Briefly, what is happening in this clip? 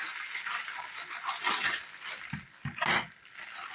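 Clear plastic wrapping crinkling and rustling as hands unwrap small packed items.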